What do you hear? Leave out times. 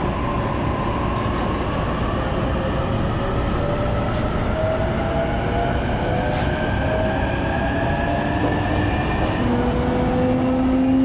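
Electric commuter train pulling out and accelerating, heard from on board.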